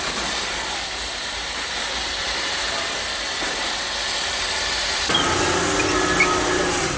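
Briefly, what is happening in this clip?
A heavy diesel container top loader running under load as it lifts a container, a steady engine rumble with hiss.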